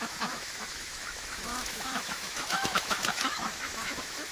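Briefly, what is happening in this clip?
A flock of domestic ducks quacking, with geese honking among them, in many short overlapping calls.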